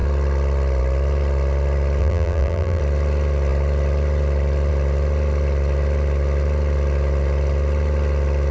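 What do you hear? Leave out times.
Case IH Puma 225 CVX's six-cylinder diesel engine running loud and close at the exhaust stack, working at steady revs.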